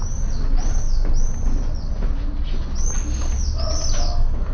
Via Leone Amici, Serra De Conti AN, Italia - alley ambience
alley ambience, traffic from the distance, woman cleaning the road, very close swallow and a "ape piaggio" getting close.
(Binaural: Dpa4060 into Shure FP24 into Sony PCM-D100)
Serra De Conti AN, Italy, 26 May 2018